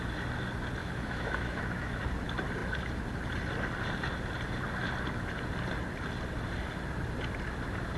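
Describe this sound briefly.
Fast river water rushing and splashing around a kayak, with paddle strokes in the water.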